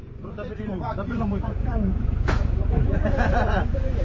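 Voices chattering over the steady low running of a lorry's engine at idle, with one sharp knock about two and a half seconds in. The sound fades up over the first two seconds.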